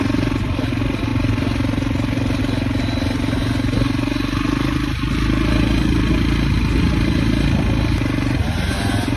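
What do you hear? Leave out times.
Off-road vehicle engine running and revving, its note shifting in pitch a few times.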